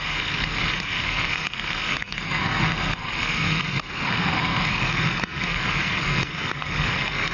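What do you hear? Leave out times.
Kawasaki Ninja sport bike riding in heavy rain: a steady rush of wind and tyre spray over the low hum of the engine, with frequent sharp ticks of raindrops striking the camera.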